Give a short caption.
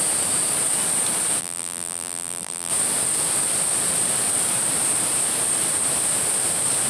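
Steady chorus of forest insects: a continuous high-pitched buzz with a faint pulsing, over a soft even hiss.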